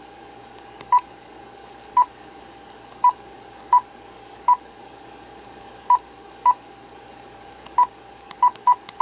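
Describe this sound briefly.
Keypad beeps from a Clarity C4230 cordless phone as buttons are pressed, short single beeps in irregular runs over a steady tone.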